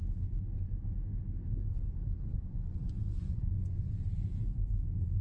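Car driving along a worn asphalt road: the steady low rumble of engine and tyres.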